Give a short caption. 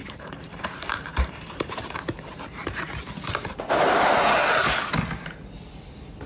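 Unboxing handling noise: sharp clicks and crackles of a cardboard toy box being cut and opened.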